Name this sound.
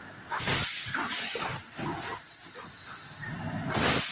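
industrial machine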